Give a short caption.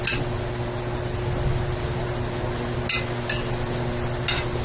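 Spoons and forks clinking against plates during a meal.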